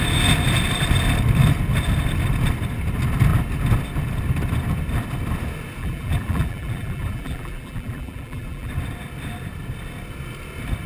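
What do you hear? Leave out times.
Wind rushing over the microphone and road rumble from a Honda Forza 125 scooter under way.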